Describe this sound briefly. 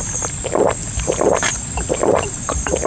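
Water being gulped from a plastic bottle.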